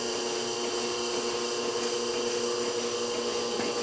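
Milking machine of a Westfalia Surge parlour system running with a steady hum while teat cups are on a cow, with a light knock near the end.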